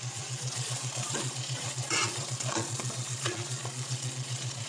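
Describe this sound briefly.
Potato, carrot and bell pepper cubes sizzling as they fry in butter in a metal pan.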